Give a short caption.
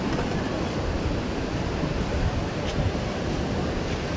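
Steady wash of ocean surf with wind, the wind buffeting the microphone as a low, uneven rumble.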